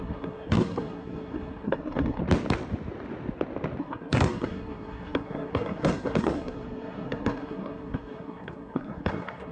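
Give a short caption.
A Piromax Fireball PXB2203 consumer firework battery (16 shots, 30 mm) firing its shots in sequence.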